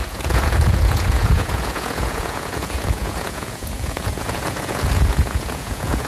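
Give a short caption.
Waterfall on a river.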